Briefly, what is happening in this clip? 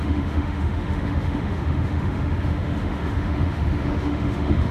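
Diesel engine and running gear of a Southern Region 'Thumper' diesel-electric multiple unit under way, a steady low engine hum over the rumble of wheels on the track, heard from a carriage window and growing slowly louder.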